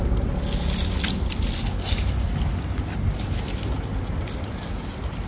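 A collapsible net fish trap being handled and lowered back into the water: a few brief rustles and knocks over a low steady rumble, the sharpest knock about a second in.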